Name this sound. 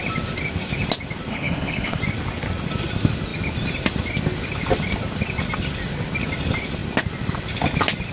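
ambience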